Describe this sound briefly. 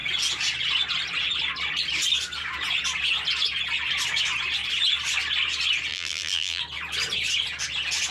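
A flock of budgerigars chattering continuously, a dense stream of overlapping chirps and warbles.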